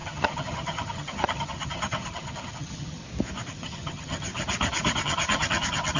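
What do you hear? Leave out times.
Pencil shading on paper.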